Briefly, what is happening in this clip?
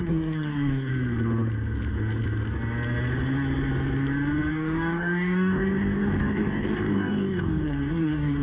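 Racing kart engine heard from the kart itself.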